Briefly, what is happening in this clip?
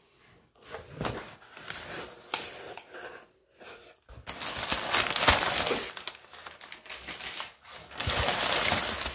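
Crumpled kraft paper packing fill crinkling and rustling in irregular bursts as hands push it aside inside a cardboard shipping box, with the cardboard flaps being handled.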